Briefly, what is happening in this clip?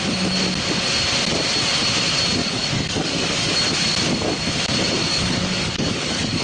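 Wind buffeting the microphone on an open ship's deck at sea, mixed with the rush of the sea between two ships steaming side by side during a replenishment at sea. Steady throughout, starting just after a brief dropout.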